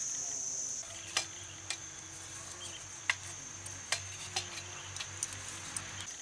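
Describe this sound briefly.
Insects droning steadily at a high pitch.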